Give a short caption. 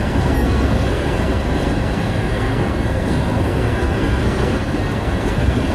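Herzog ballast train's steel hopper cars rolling past at close range: a steady, loud rumble of wheels on rail, with faint repeated wheel clicks.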